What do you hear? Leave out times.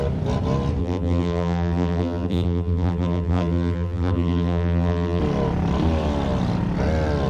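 Several motorcycle engines running together in slow traffic, their pitches rising and falling over one another as they rev.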